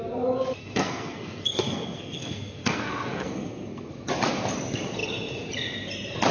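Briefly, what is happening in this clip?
Badminton rackets striking a shuttlecock in quick rallies, a run of sharp, irregularly spaced cracks that echo in a large hall. Short high squeaks of court shoes are heard between the hits, along with players' voices.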